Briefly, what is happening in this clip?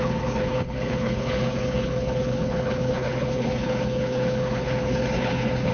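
Coast Guard HH-65 Dolphin helicopter hovering close by: a loud, steady rumble of rotor and turbine with a steady whining tone over it.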